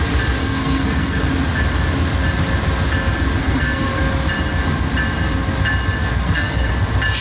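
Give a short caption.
Amtrak P42DC diesel locomotives rumbling steadily as they roll past, with thin high tones running over the rumble.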